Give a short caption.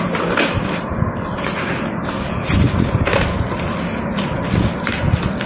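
Scissors cutting open a taped courier parcel wrapper: irregular snips, with the plastic and paper packaging crinkling as it is handled.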